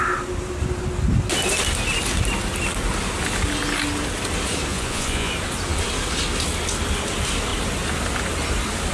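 A bird chirps briefly at the start. Less than one and a half seconds in, a steady rustling noise with scattered light clicks begins abruptly.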